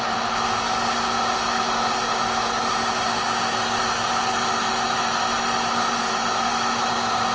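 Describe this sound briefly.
Electric heat gun blowing steadily, a fan's rushing hiss with a steady whine in it, as it shrinks heat-shrink tubing over soldered wires.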